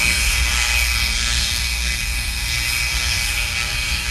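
A steady, even electric buzz with many fine tones and a faint hiss, unchanging throughout, with no other events.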